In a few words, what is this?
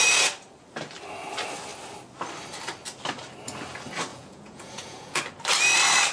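power drill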